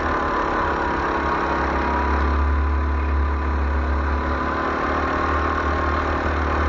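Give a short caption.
Go-kart engine running steadily as the kart laps the track, heard from the kart itself.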